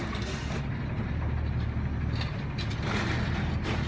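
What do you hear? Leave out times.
Automated side-loader garbage truck at work: its diesel engine runs steadily while the hydraulic arm and carts make repeated clanks, creaks and thuds, with short hissing bursts scattered through.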